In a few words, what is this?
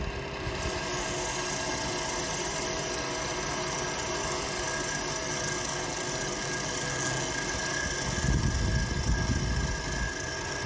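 wood lathe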